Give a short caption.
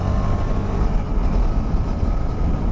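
Wind rushing over the microphone while riding, with the KTM 390 Adventure's single-cylinder engine running steadily underneath at cruising speed.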